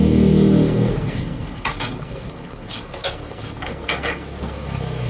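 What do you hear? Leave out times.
Thick dinuguan, a pork stew in pig's blood, simmering in a pan: bubbles popping through the dark sauce with scattered wet plops and clicks.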